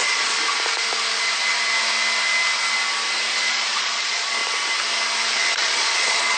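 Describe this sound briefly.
Steady whirring of a small motor with a faint high hum, broken by a few sharp knocks.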